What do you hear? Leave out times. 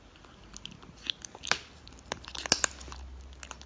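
Tabby kitten chewing and crunching a mix of dry kibble and wet chicken-and-tuna cat food: a fast, irregular run of small crunches and clicks.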